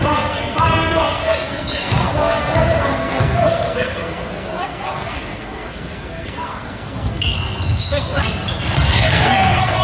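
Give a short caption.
Basketball being dribbled on a hardwood gym court during play, with players' and onlookers' voices echoing around the hall.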